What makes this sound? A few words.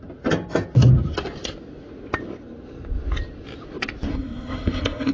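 propane grill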